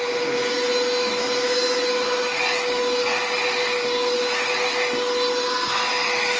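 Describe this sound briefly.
AIRSEE cordless handheld vacuum cleaner running steadily: a high motor whine over an airflow hiss, with rough rubbing as the nozzle drags over the surface.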